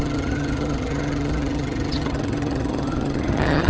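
Steady low background hum with a held tone that shifts slightly in pitch twice, and a brief rustle with a few low thumps near the end.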